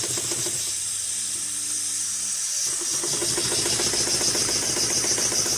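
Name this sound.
sewing machine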